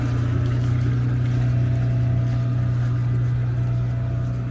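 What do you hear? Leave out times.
Westerbeke 7.2 kW gasoline marine generator running steadily at its fixed 3,600 RPM, an even low hum. It is healthy on its first start of the season, with full cooling-water flow.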